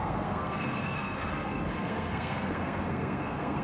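Wind and road noise in an open-top convertible on the move, a steady loud rush with wind on the microphone. A faint high tone holds through the middle seconds.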